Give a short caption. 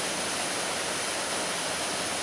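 Small creek waterfall spilling over a rock ledge into a pool, a steady rush of falling and flowing water.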